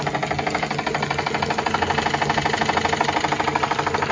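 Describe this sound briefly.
Märklin 4097/7 toy live steam engine running fast, its small horizontal cylinder and flywheel making a steady rapid clatter.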